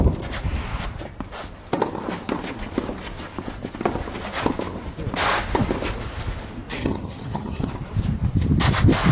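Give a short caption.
Tennis ball struck with rackets and bouncing.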